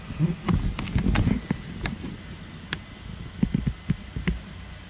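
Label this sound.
cat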